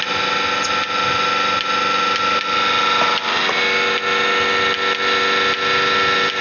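Milking machine running: a steady motor hum with the pulsator clicking regularly, about two to three times a second.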